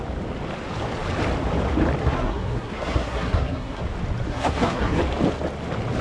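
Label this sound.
ocean waves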